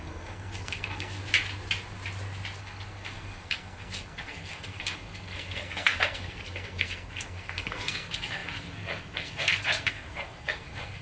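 A Siberian Husky puppy and a German Shorthaired Pointer play-fighting on a tile floor: irregular scuffling with claws clicking and scrabbling on the tiles, over a low steady hum.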